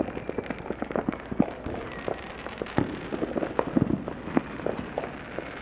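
Many distant backyard fireworks and firecrackers going off across a town below: a dense, irregular crackle of pops and bangs, several a second, echoing off a ridge.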